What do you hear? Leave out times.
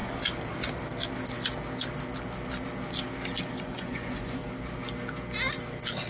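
Lhasa Apso mother dog licking her newborn puppies: scattered soft wet clicks and smacks at an irregular pace, over a low steady hum.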